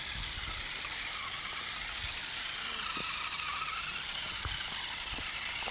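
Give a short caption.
Electric motor and gears of a small remote-control rock-crawler truck whining as it drives.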